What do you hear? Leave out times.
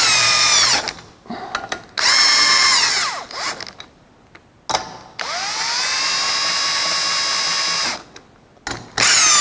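Cordless drill with a socket driving the oil pan bolts of a Honda GXV160 engine home in about six short runs, its motor whine sliding in pitch as each bolt runs down and seats.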